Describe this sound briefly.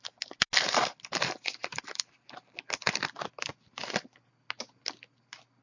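Crimped, foil-lined trading card pack wrapper being torn open and crinkled by hand.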